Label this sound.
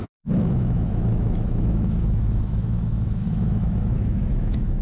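vehicle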